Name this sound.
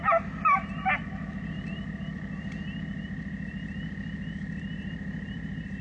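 dog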